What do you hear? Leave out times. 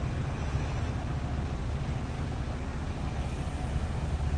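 Hong Kong double-decker electric tram running.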